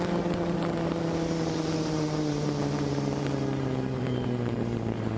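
A radio-controlled airplane's motor running steadily, heard from on board, its pitch slowly sinking toward the end as the throttle eases off.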